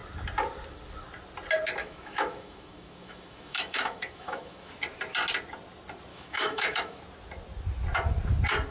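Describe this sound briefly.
A steel wrench clicking and clinking on a bandsaw mill's wheel-adjustment bolts as they are snugged back up to lock in the blade tracking.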